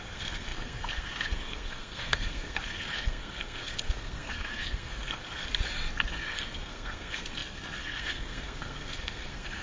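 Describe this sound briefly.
Kayak paddle strokes on calm water: the blades dipping and pulling through.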